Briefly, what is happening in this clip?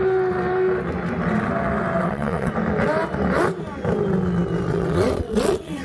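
Four-rotor turbocharged Mazda RX-7 rotary engine running hard, heard loud from inside the cockpit as a steady high engine note.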